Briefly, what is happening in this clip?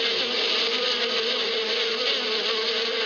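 Many honeybees in flight around their hive, a steady, unbroken buzzing hum.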